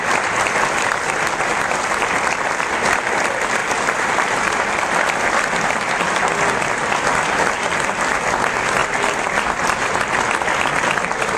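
An audience applauding, a dense, steady clapping that keeps up throughout.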